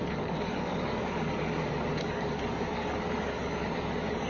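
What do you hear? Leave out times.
Heavy-truck diesel engines running steadily at low revs, an even drone.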